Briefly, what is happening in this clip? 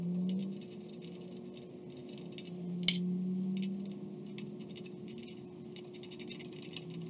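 Scattered light metallic clicks and clinks of a steel locknut and bolt being handled and fitted into the bull gear of a vintage Bertram metal lathe.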